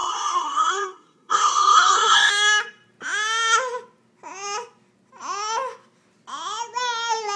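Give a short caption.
Baby babbling in a string of about seven drawn-out pitched vocal sounds with short pauses between them, his fingers in his mouth.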